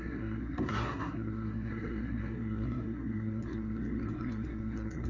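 A steady low electrical hum, with one brief utensil sound about half a second in.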